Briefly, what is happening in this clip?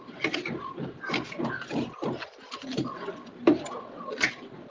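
Kitchen knife slicing a red onion thinly straight on a granite countertop.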